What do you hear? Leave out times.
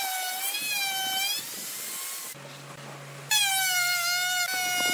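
Makita router running at high speed and cutting into a wooden board in several passes with short breaks. Its whine dips in pitch and recovers as the bit bites.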